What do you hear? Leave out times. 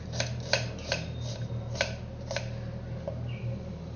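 Kitchen knife chopping red onion on a hard surface, with irregular sharp knocks of the blade.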